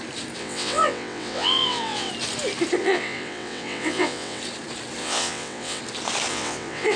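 A woman's wordless exclamations and laughter, ending in a burst of laughs, with dry fallen leaves rustling in between as a Yorkshire terrier puppy plays in them.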